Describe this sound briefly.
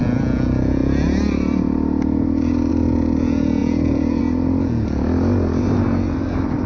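Suzuki DRZ400E's single-cylinder four-stroke engine running under riding load, heard from the rider's seat. Its pitch rises and falls as the throttle is worked.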